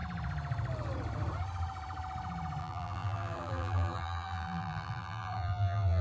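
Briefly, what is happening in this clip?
A siren-style DJ track blasted through a large outdoor competition sound system.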